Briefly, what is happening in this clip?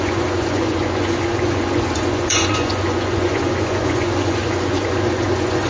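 Steel tongs clinking a few times against a steel pot while fried mathri are dipped in sugar syrup.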